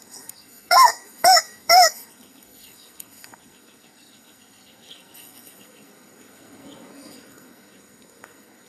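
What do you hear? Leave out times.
Rubber screaming chicken toy squeezed, letting out loud honking squawks.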